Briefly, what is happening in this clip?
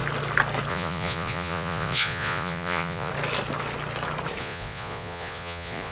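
A large pan of lamb broth boiling hard over a fire, bubbling steadily, with scattered clinks of a metal spoon and ladle against the pan as it is stirred.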